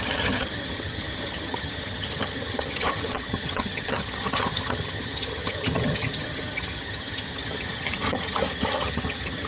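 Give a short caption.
Batter-coated pork pieces deep-frying in hot oil in a wok: a dense, steady sizzle and crackle.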